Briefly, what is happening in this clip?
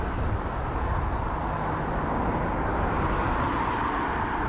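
Steady rumble and hiss of a vehicle travelling along a wet road, with wind on the microphone.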